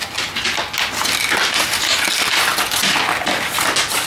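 Paper rustling and crinkling as a manila envelope is opened and the letter inside is drawn out, with irregular sharp crackles, the loudest about a second in.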